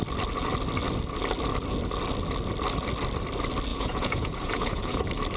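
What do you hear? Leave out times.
Mountain bike riding over a rough, loose-stone track: a continuous rumble and rattle from the tyres and bike over the stones, with heavy wind noise on the microphone.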